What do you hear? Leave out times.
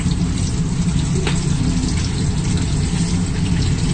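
Chicken karaage deep-frying in a pan of oil at about 180 °C: a steady sizzle and crackle over a steady low hum.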